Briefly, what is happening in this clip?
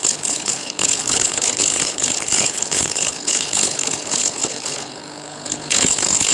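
Homemade corn sheller driven by a used Shimizu water-pump electric motor switches on and runs with a steady hum. Ears of corn pressed against its spinning roller give a dense rattle and clatter of kernels being stripped off and scattering.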